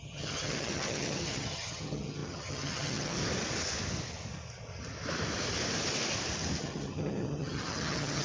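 Choppy lake waves breaking and washing against the rocky shore, swelling and fading every couple of seconds, with wind buffeting the microphone.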